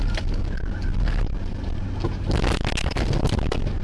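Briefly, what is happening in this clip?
Heavy rumbling and crunching inside a car as it slides through snow.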